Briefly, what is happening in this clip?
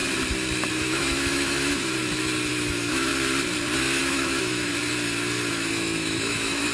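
Race quad's engine running hard at race pace, its pitch rising and falling again and again as the throttle is opened and rolled off.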